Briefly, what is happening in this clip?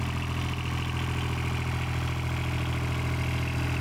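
John Deere 430 lawn tractor's three-cylinder diesel engine idling steadily.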